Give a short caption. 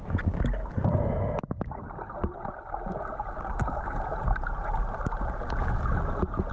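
Muffled underwater water noise and gurgling picked up by an action camera in its waterproof housing.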